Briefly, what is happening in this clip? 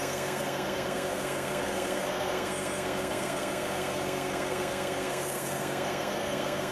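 John Deere 2038R compact tractor's three-cylinder diesel engine running steadily while its 270B backhoe scrapes and levels the trench bottom.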